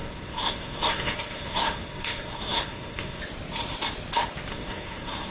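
A carving knife paring a pine duck decoy's bill by hand: a series of short, crisp shaving cuts, irregularly spaced at roughly two a second.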